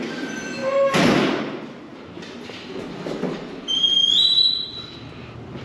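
Steel-framed entrance doors being pushed through: a short loud burst of noise about half a second in, then a high metal hinge squeal, stepping up slightly in pitch, as a door swings open around three and a half seconds in.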